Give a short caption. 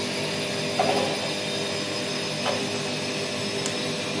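Steady low mechanical hum of washing machines running.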